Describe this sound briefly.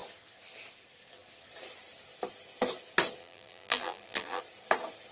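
Metal slotted spoon scraping and clanking against an aluminium karahi as potato and cauliflower are stir-fried, over a faint sizzle.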